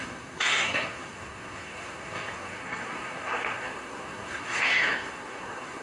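Short wooden offcut blocks knocking together and clattering on a concrete floor as they are gathered up by hand. A few sharp knocks, the loudest about half a second in and another about four and a half seconds in.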